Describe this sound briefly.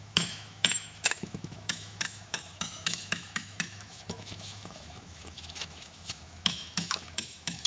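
Steel bricklaying trowel scraping and spreading cement mortar, with runs of quick metal taps as bricks are knocked down into the mortar bed.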